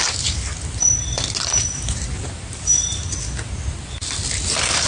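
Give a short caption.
Dry leaf litter rustling and crackling in several bursts as a hand digs through it to pick a mushroom.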